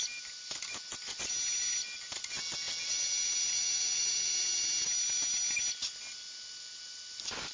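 Tormach 1100MX CNC mill machining a titanium handle slab: a high-pitched spindle whine with scattered sharp clicks and ticks, going quieter about five and a half seconds in.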